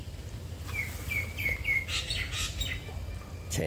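A songbird calling: a quick run of four short, falling whistled notes about a second in, then fainter high calls.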